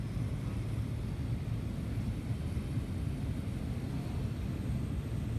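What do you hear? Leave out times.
Pilatus Porter aircraft's engine and propeller running steadily in flight, heard as a constant low drone inside the cabin.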